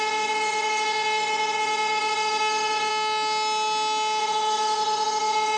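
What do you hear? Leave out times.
A Siemens-Schuckert E57 civil-defence siren is running at full speed. It holds a loud, steady tone that neither rises nor falls.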